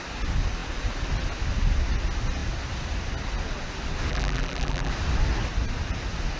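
Steady rush of a shallow, fast river pouring over a low waterfall, with wind rumbling on the microphone.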